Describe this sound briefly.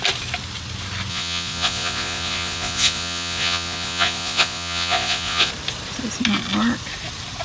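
Rummaging by hand through a garbage bag of fabric and household items: soft rustling with scattered sharp knocks and clicks as objects are moved and set down.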